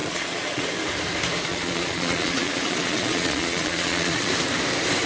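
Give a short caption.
Märklin model trains running on metal track.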